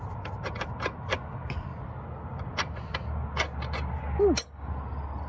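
Steel die clinking and scraping against a log splitter's steel wedge as it is worked on by hand, a tight fit, giving a string of sharp metal clicks and taps. There is a short squeak about three-quarters of the way through, and a low hum in the background in the second half.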